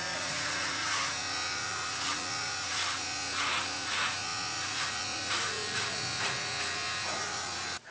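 Electric hair clippers running with a steady buzz as they cut through long hair, the sound roughening now and then as the blades bite in. The motor switches off about eight seconds in.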